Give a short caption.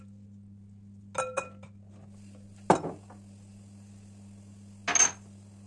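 Scattered clinks and knocks of small dishes and a black spoon against a clear glass mixing bowl while ingredients are tipped in and stirred, about eight separate strikes, some ringing briefly. A steady low hum runs underneath.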